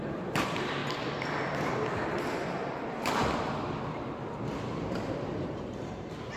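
Badminton rackets hitting a shuttlecock, two sharp cracks about half a second and three seconds in, the second louder and echoing in a large hall, with fainter hits between, over a steady murmur of voices.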